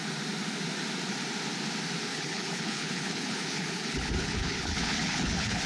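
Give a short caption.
Shallow river running over rocks and small rapids.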